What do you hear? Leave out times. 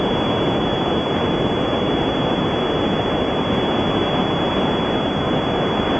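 Steady rushing noise that does not change, heaviest in the low-middle range and cut off sharply above a fairly low pitch, with a thin, high steady tone over it. No engine note or voices stand out.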